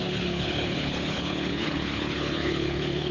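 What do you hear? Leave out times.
An engine running steadily at idle, a constant low hum that stays level.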